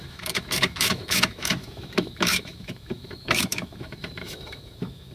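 Small, irregular clicks and rattles of a screwdriver and plastic fuse-block parts being handled while a screw is fitted to join two fuse blocks.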